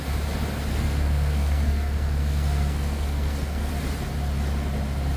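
A tour boat's engine drones steadily with a few constant low tones, under an even rush of wind and water.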